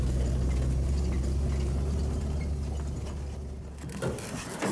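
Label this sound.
vehicle engine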